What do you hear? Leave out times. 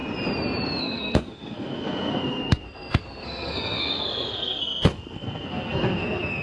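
Aerial firework shells fired in a rapid star-mine sequence.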